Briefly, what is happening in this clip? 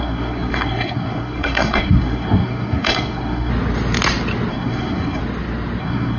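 Sparse light clicks and taps of small craft tools being handled and set down on a work mat, about eight in all, spread out over a faint room hiss.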